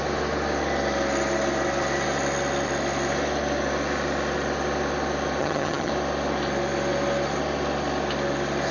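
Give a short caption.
John Deere 1025R compact tractor's three-cylinder diesel running steadily while its front loader and grapple handle a log.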